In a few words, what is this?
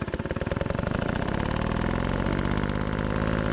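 engine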